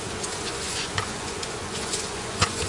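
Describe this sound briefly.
Honeybees buzzing steadily around an opened, very active hive.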